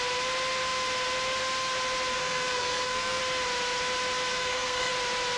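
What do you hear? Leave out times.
BRINC Lemur indoor drone's propellers buzzing in flight.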